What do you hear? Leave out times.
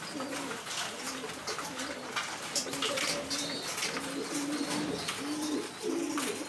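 Domestic pigeons cooing, several birds with overlapping low coos repeating throughout, and scattered sharp clicks among them.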